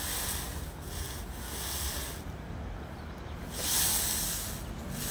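Handling noise from a phone being shifted on a stone ledge: a hand rubbing and scraping against it in three bursts of hiss, the loudest about three and a half seconds in.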